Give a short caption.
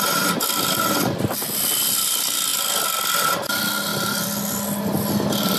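Wood lathe running with a steady hum while a hand-held turning tool cuts into the spinning wooden blank: a continuous scraping, rasping sound of wood being turned.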